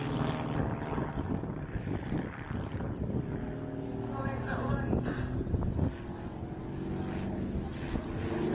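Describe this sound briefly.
Two Van's RV-7 light aircraft flying aerobatics in formation, their piston engines and propellers running hard.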